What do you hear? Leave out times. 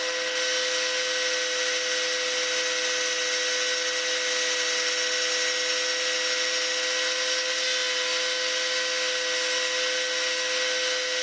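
High-speed rotary tool with a small grinding bit running at a steady high whine as it routes out gelcoat cracks in a fiberglass boat deck.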